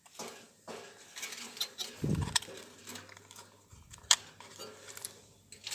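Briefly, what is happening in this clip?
Scattered metallic clinks, taps and scrapes as a plastic ignition box is handled and screwed onto a gas water heater's sheet-metal frame, with a few louder knocks among them.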